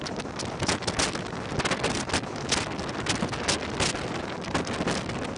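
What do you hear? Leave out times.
Strong wind blowing across the microphone: a loud, constant rumble with irregular crackling gusts.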